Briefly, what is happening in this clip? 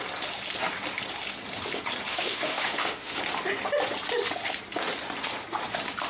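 Garden hose stream splashing onto a wet brick patio and onto a black Labrador that bites at the jet, with a few short dog noises now and then.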